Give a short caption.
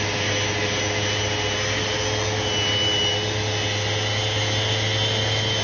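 Festool Rotex RO 150 eccentric sander running steadily at constant speed while sanding scratches out of a clear plastic block.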